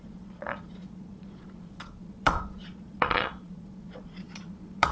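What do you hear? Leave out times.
Sharp metallic clinks and taps as pliers and blacksmith's tongs work a red-hot curl of spring steel against the anvil face.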